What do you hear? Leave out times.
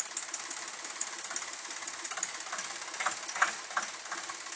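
Sonalika tractor's diesel engine running at low speed.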